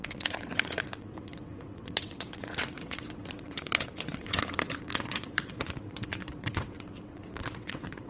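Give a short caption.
Thin plastic bag crinkling and rustling in irregular crackles as a soft block of surimi (fish paste) is peeled and squeezed out of it by hand.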